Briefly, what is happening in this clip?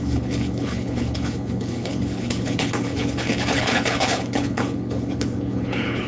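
Boar-bristle shaving brush scrubbing lather into stubble on the cheek and jaw.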